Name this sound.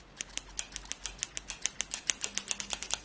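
scissors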